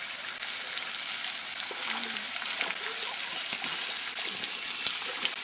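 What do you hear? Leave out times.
Sprinklers spraying water across a pond: a steady hiss of spray falling onto the water surface.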